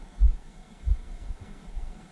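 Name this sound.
thumps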